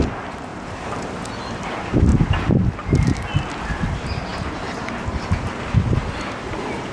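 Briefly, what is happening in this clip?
Soft handling sounds of a wet lump of vermicast being pulled apart in the hand.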